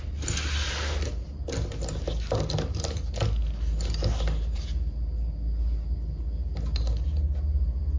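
Small plastic Lego pieces tipped onto a mat and pushed around by hand: a short rattle, then a run of light clicks and clatter for the first five seconds or so. After that it is quieter handling, with a single click near seven seconds, all over a steady low hum.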